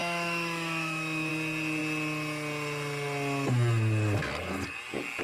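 A high-speed rotary tool running as it drills a small hole through a plastic battery cap. Its motor pitch sinks slowly under the load, then drops sharply about three and a half seconds in as the motor winds down. A few clicks follow near the end.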